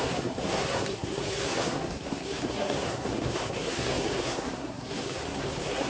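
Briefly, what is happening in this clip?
Water rushing and splashing along the hull of a boat under way, with gusty wind buffeting the microphone.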